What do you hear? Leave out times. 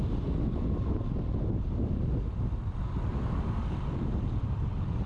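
Steady wind rush on the microphone over the drone of a Yamaha Smax 155 maxi-scooter's single-cylinder engine and tyres, cruising at a constant speed.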